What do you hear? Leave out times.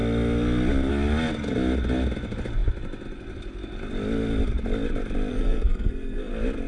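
Dirt bike engine running under load, revving up in repeated rising sweeps and easing off between them.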